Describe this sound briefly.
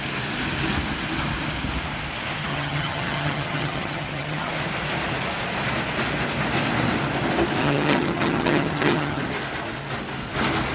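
Children's roller coaster train rumbling along its steel track, growing louder as it comes into the station.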